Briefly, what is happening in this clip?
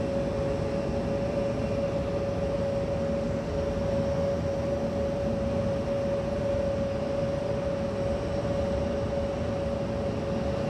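Jet airliner engines running at taxi idle: a steady rushing noise with a constant whine held on one pitch.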